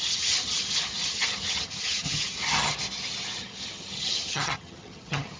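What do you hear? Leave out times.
A cloth wiping a wooden bedside-table top in quick back-and-forth swishing strokes.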